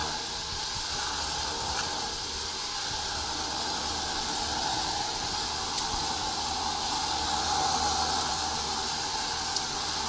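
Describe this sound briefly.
High-pressure sewer jetter running steadily: a low engine and pump hum under the hiss and rush of the water jet in the drain line.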